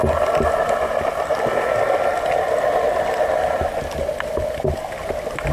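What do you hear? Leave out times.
Muffled underwater sound through a camera's waterproof housing: a steady drone of moving water with many scattered sharp clicks and low thumps.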